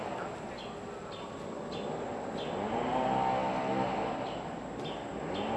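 A motor vehicle's engine rising in pitch and then holding, loudest about two and a half seconds in and rising again near the end, with short high chirps repeating every half second or so.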